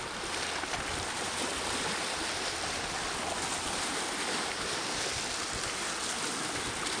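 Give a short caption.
Steady rush of water washing and splashing against granite boulders along the shore, with wind rumbling on the microphone.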